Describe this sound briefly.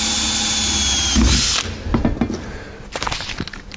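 Cordless drill boring a pilot hole through a metal exhaust pipe.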